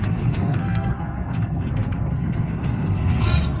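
Steady low rumble of a moving passenger van heard from inside the cabin: engine and road noise, with short bits of voices over it.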